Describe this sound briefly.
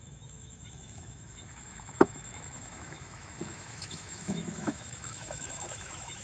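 Small wooden boat being poled through shallow marsh water, with quiet water sounds.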